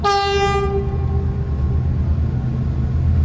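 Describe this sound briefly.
Diesel locomotive hauling double-deck coaches approaches and passes close by, its engine drone growing louder.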